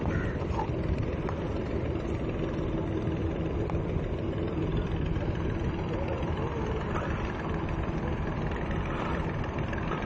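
Ship's engine running with a steady low rumble and a faint hum, with a few light clicks over it.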